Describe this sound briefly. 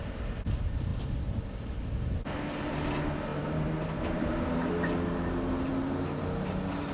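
Truck-mounted HIAB crane working while the Volvo FE truck's engine drives its hydraulics: a steady mechanical running sound, with whining tones that shift pitch as the crane moves a bulk bag.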